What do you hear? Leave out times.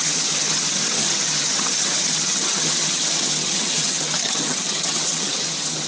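Cub Cadet push broadcast spreader throwing pelletized lime onto dry, leaf-covered ground: a steady hiss with a few light ticks.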